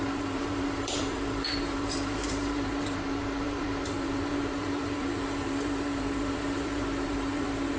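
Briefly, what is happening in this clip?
Induction cooktop running under a pressure cooker of heating oil: a steady electrical hum with a constant low tone. A few light clicks and knocks.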